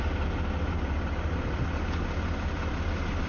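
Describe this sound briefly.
An engine idling steadily, a low constant hum with fixed tones.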